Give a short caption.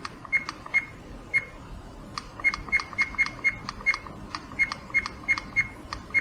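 Buttons of a SilverCrest SAK4000A1 action camera pressed repeatedly, each press a faint click with a short high beep from the camera's own speaker as its menus are stepped through. The presses come irregularly, some in quick runs of three or four.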